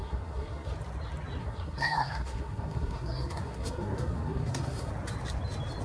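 Rhodesian Ridgeback giving one short, high whine about two seconds in, with small birds chirping now and then over a steady low outdoor rumble.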